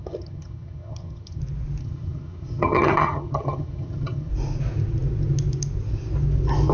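A steel drum shaft clinking and scraping against the metal frame of a Toshiba e-Studio 856 copier drum unit as it is slid back into place, with a burst of clatter about two and a half seconds in and more near the end.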